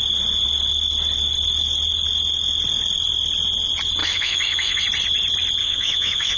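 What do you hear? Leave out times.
Night insects singing.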